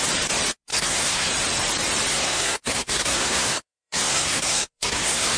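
Television static: a steady, loud hiss of white noise, broken by several brief silent gaps.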